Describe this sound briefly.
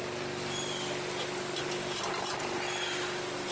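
A curved steel blade scraping along a wooden axe handle held in a vise.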